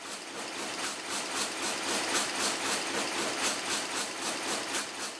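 Dornier rapier loom running at speed: a dense, even mechanical clatter with a rapid regular beat, each beat a weft pick carried across and beaten into the cloth.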